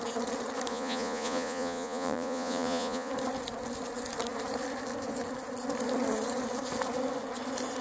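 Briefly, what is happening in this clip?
Honeybees buzzing around an opened hive, many flying close past the microphone.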